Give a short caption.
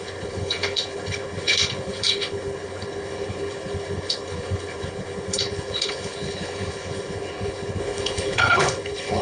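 Metal tools clinking and scraping against the Rieju 125's front brake caliper as the piston is levered back into its bore, in scattered sharp clicks with short pauses between. A steady hum runs underneath.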